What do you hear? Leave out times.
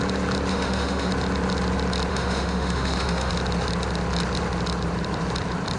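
Rusi Chariot 175 motorcycle tricycle's 175 cc engine running under way, pulling steadily with its note slowly changing as it rides.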